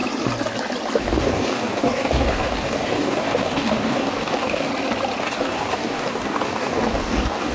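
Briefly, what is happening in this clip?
Small, shallow creek trickling and burbling over rocks: a steady water sound, with a few faint clicks scattered through it.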